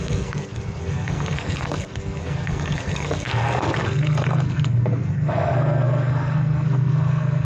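Hands sloshing and squishing crumbled red dirt in a basin of muddy water, with many small splashes, getting louder about halfway through.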